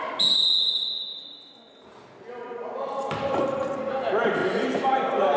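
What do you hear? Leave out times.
Spectators shouting and cheering in a gym, with a basketball bouncing on the hardwood floor.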